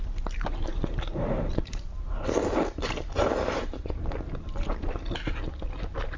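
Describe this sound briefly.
Close-miked eating sounds of rice noodles in soup (luosifen): slurping, chewing and small clicks of chopsticks and a plastic spoon.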